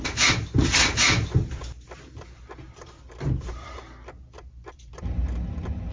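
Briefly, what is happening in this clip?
A quick run of short, sharp sounds.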